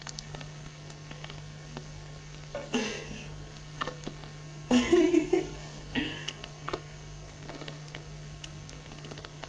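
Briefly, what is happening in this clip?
British Shorthair cat chattering: scattered soft clicks and chirps from its jaw over a steady hiss and low hum.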